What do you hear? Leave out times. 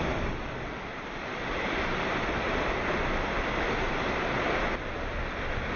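Typhoon eyewall wind and driving rain: a loud, steady rush of noise that never lets up, dipping briefly a few times.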